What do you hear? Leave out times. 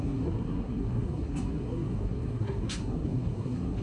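Steady low rumble of a VR Pendolino high-speed electric train running at speed, heard inside the passenger cabin: wheels on rails and running gear.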